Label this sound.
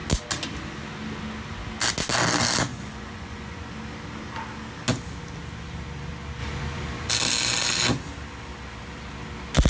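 arc welding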